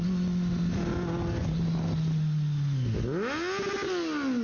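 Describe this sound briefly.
Husqvarna supermoto motorcycle engine being revved hard while riding, a racket.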